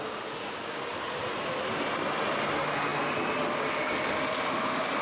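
Renfe passenger train approaching and passing beneath, its rumble and wheel noise growing steadily louder.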